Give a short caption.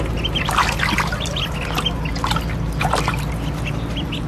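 Muscovy ducklings peeping as they swim in a tub of water, short high chirps scattered throughout.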